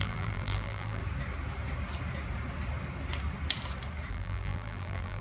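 A few short, sharp plastic clicks as a plug adapter is pulled from and pushed back into a power strip, over a low steady hum.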